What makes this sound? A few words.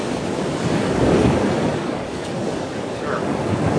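wind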